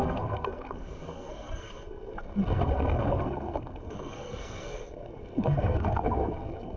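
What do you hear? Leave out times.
Scuba diver breathing through a regulator, heard underwater.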